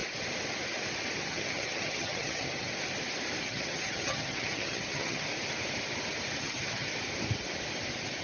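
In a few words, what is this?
waterfall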